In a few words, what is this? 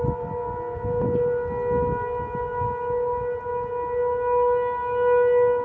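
tornado siren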